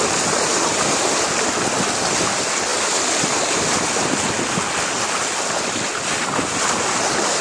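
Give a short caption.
Bow wave of a sailboat under way, water rushing and splashing steadily along the hull.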